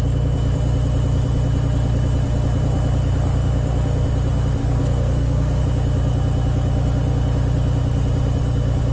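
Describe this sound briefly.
Beechcraft Bonanza's six-cylinder piston engine and propeller running steadily at low taxi power, heard from inside the cockpit as the plane taxis.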